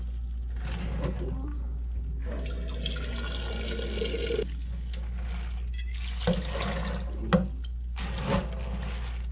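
Tap water running into a pot at a kitchen sink, filling it with water for the peanuts. The fill is most intense in the middle, and a few sharp knocks come in the second half.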